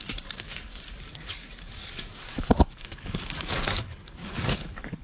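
Leaves and twigs of a walnut tree rustling and crackling as a hand reaches among them and pulls off a green walnut, with a sharp snap about two and a half seconds in.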